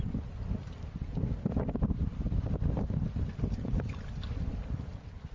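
Wind buffeting the microphone over open water: a loud, uneven low rumble.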